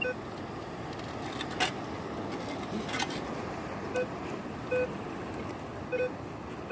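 Metal detector giving short, single-pitched beeps as its coil is swept over sand and rocks: five beeps, one near the start and four in the second half, signalling metal below. Two sharp clicks in the first half, over steady background noise.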